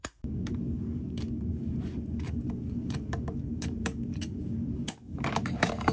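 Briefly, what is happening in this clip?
Farrier's driving hammer tapping horseshoe nails through a steel shoe into a horse's hoof, in runs of quick, sharp metallic strikes.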